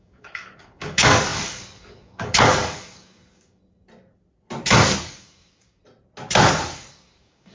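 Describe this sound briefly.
Pneumatic nail gun firing nails into wooden boards, in pairs.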